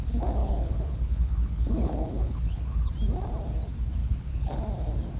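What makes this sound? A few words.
rabbit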